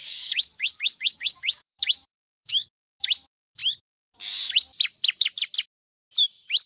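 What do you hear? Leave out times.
Common tailorbird singing.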